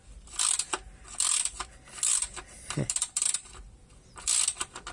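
Ratchet wrench clicking in about five short bursts, roughly one a second, as it is swung back and forth on a car's oil drain plug. The plug is stuck and turning harder than it should.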